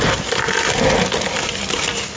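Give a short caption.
Hands squeezing and crumbling chunks of purple-dyed gym chalk dusted with cornstarch: dense crunching and crackling that swells with each squeeze.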